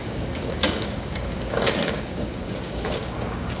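Steel half-inch chain clinking and jangling against a red lever-type load binder as the lever is heaved on, with a few irregular metallic knocks. The binder is straining against a chain that is too tight for it, and the lever will not close.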